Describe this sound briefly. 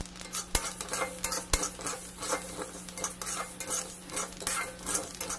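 Metal spatula stirring and scraping dry rice grains around a metal wok, a rapid run of gritty scrapes and clicks as the rice is dry-roasted.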